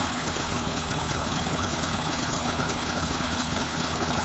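Arctic Cat ProClimb M8 800 two-stroke snowmobile engine running steadily through a prototype Speedtech muffler on a stand, then shut off near the end, its pitch falling as it winds down.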